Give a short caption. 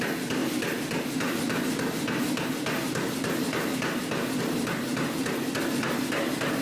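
Hammer blows on hot iron as a trumpet bar is forged, in a rapid, even rhythm that keeps going without a break, over a steady low hum.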